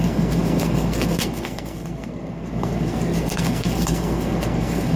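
Bubble wrap popping as a dog bites into the sheet: one loud pop about one and a half seconds in, then several fainter pops.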